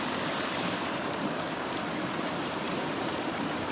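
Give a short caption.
Mountain stream rushing over rocks and through rapids, a steady noise of running water.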